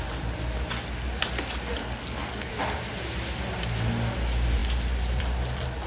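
Close-up eating sounds: crunching and chewing fried chicken and crisp lettuce, many small crackling clicks, over a steady low hum.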